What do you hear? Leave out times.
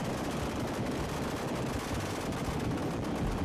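Belt-fed machine gun firing long bursts of automatic fire, nearly without pause, mixed with more gunfire from the firing line around it.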